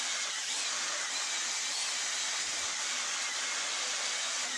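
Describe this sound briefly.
Angle grinder cutting into a steel chassis frame rail, running steadily with a steady high grinding noise.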